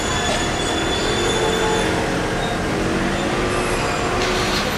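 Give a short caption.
Steady city street traffic noise, with motor vehicles such as buses and cars running past.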